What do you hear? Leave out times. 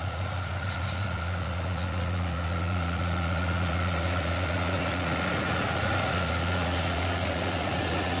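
A John Deere 3350 tractor's diesel engine runs steadily under load as it drags a disc harrow through the soil, with scattered clanks from the harrow's steel discs and frame.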